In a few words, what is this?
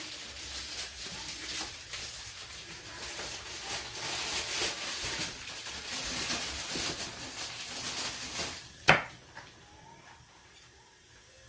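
knife chopping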